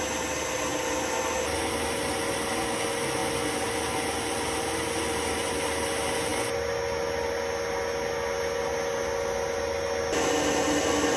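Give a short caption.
Metal lathe turning a steel bar, the lathe running steadily under the cut with a few steady tones over the cutting noise. The sound jumps abruptly to a new pitch and level several times.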